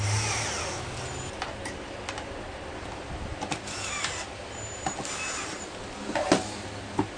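Cordless drill running in short bursts while fitting a metal latch, with scattered clicks and a sharp knock about six and a half seconds in.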